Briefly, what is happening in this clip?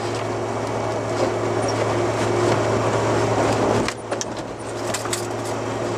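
Truck engine drone and tyre hiss on a wet, slushy road, heard from inside the cab.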